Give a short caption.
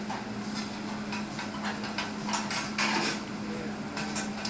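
Metal spatulas clacking and scraping on a large round flat-top griddle as the cook tosses and chops food, in irregular bursts of taps. A steady hum runs underneath.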